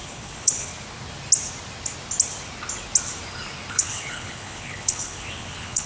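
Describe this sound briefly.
Outdoor ambience of high-pitched chirping.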